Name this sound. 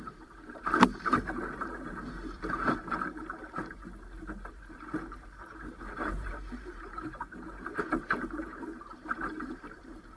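waves on hull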